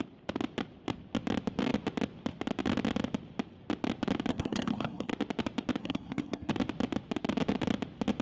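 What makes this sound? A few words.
fireworks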